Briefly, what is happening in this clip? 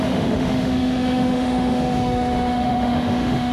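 BMW S1000RR's inline-four engine running at a steady cruise, with a held note that dips slightly a few times. Wind rushes over the microphone.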